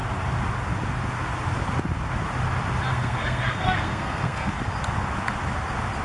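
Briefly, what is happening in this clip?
Distant voices calling out across a cricket field, faint and brief, over a steady low rumble of outdoor background noise.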